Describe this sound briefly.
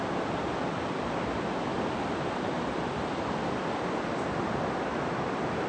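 A shallow, rocky mountain stream running over riffles close by: a steady, even rush of water that holds unchanged throughout.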